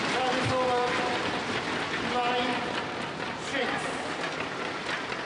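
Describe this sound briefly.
Badminton racket strings striking the shuttlecock.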